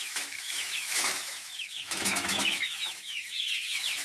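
Month-old French chickens peeping continuously, a dense chorus of short falling high-pitched peeps, with several brief wing flaps breaking through.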